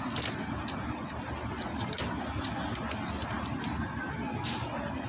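Restaurant room tone: a steady low hum with a few light clicks of tableware and dishes, the sharpest about two seconds in.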